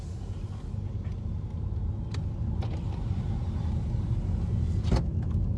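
Low rumble of a car on the move, growing steadily louder, with a few light clicks and a sharper one about four and a half seconds in.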